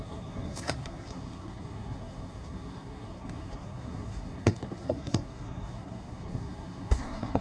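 Steady wind and water noise around a fishing kayak, with a few sharp knocks and clicks: one about a second in, a cluster near the middle and more near the end.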